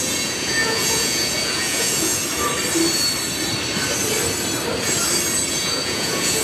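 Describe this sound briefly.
Freight train of tank cars and covered hoppers rolling past, steel wheels on the rails with a steady high-pitched squeal.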